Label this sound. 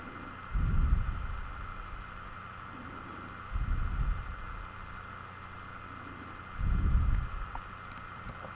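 room tone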